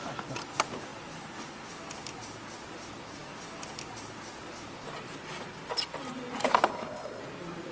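Clicks and clacks of metal and plastic parts being handled in a car's engine bay as a metal intake pipe is unclipped and lifted out: a sharp click about a second in, then a short cluster of knocks and clatter near the end.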